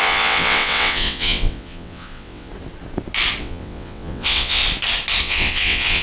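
Hammer blows on a small sheet-steel patch held over a round form in a bench vise, a quick run of ringing metallic strikes about four or five a second. They stop about one and a half seconds in, with one lone blow in the gap, then resume. The patch is being creased and bent into a curved floor-pan repair piece.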